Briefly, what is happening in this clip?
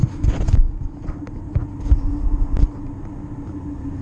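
Rustling, clicks and knocks of hands untying the cords that hold up a van's bed, with a steady low hum underneath.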